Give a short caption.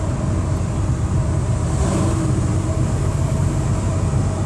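Steady engine drone and road noise inside the cab of a moving vehicle, with a few brief swells of hiss.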